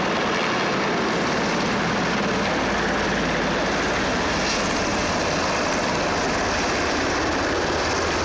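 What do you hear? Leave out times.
Military helicopter flying low overhead.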